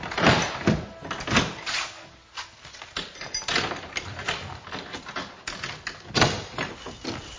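Irregular knocks and clatter of hurried movement, with a heavy metal cell door being handled and swung open near the end.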